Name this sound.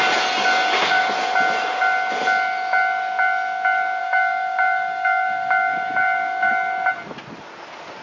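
freight train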